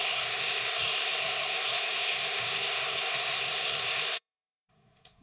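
Electric toothbrush running with a steady buzz, cutting off suddenly about three-quarters of the way through.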